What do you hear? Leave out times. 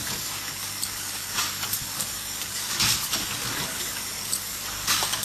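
Automatic handle-welding and hole-punching machine for metal containers running in production.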